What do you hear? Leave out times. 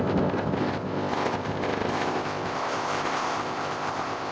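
Steady wind noise on the microphone of a moving motorbike, over the bike's engine and tyres running on the road.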